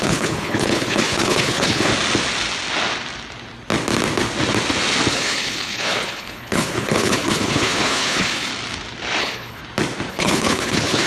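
Aerial fireworks shells bursting in four volleys of several quick, sharp bangs, each volley trailing off slowly.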